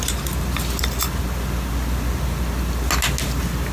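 Light clicks and scrapes of pliers working a chunk of wood out of a sawn slit in a wooden dowel: a few sharp clicks in the first second or so and another short cluster about three seconds in, over a low steady hum.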